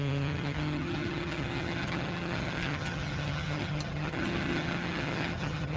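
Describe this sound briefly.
Ford Escort Mk2's 2.0-litre Pinto four-cylinder engine heard from inside the cabin, driven hard: it repeatedly rises in pitch and drops back as it is revved and shifted through the gears.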